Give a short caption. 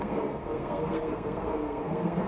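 Segway x2 self-balancing scooter's electric drive motors whining steadily while riding, the pitch drifting slightly up and down with speed, over a low rumble.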